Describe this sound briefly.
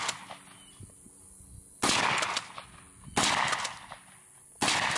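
Kel-Tec KSG 12-gauge pump-action shotgun firing buckshot.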